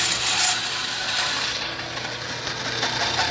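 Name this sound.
band saw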